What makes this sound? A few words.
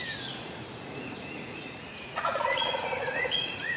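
turkey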